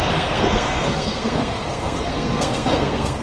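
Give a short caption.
Interior running noise of a Taiwan Railway E1000 push-pull Tze-Chiang express carriage at speed: a continuous rumble of wheels on rail.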